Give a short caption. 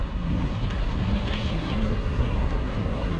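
Wind buffeting an action camera's microphone while cycling: a loud, steady low rumble with a few faint clicks.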